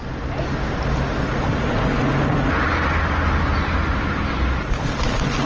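Street ambience: a steady low rumble of road traffic, with a quick run of sharp clicks near the end.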